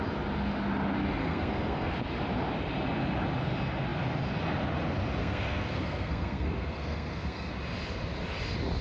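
Jet roar of a Boeing 777-200ER's twin Rolls-Royce Trent 800 engines at takeoff thrust as the airliner lifts off and climbs away. The steady roar eases a little near the end as the jet moves off.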